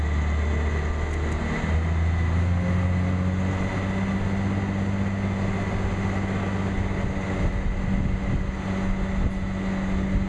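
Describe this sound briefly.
Crane's diesel engine running under load during a heavy lift.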